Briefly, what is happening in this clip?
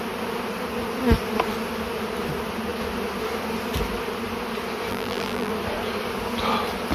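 Many honey bees flying around an opened hive, buzzing in a steady hum.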